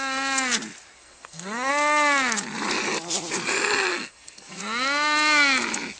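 Cats yowling in a fight: three long, drawn-out wails that rise and then fall in pitch. The second wail breaks into a rough, noisy growl before the third begins.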